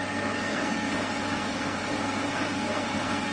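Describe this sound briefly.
Tefal ActiFry hot-air fryer running: a steady fan-and-motor hum with a constant high whine, as its hot-air fan blows and its stirring paddle turns the food.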